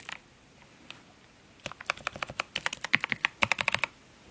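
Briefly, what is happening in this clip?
Typing on an ACGAM FancyAlice66 Alice-layout mechanical keyboard with clear keycaps.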